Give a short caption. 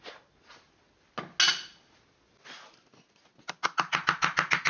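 Ball-peen hammer striking a hot steel coffee-scoop bowl set on a wooden block, dishing it out.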